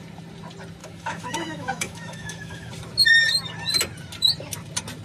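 Short metallic clicks and clinks of hand tools on a truck's open gearbox housing over a steady low hum, with a bird's chirps about three seconds in as the loudest sound.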